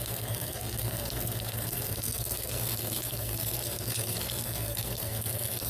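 Halved Brussels sprouts sizzling on a hot flat-top griddle: a steady frying sizzle dotted with fine crackling pops, over a low steady hum.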